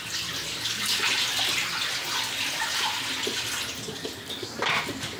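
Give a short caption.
Labrador puppy sniffing and licking at a cut lemon half, a run of wet smacking and snuffling noises.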